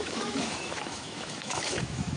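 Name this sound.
voices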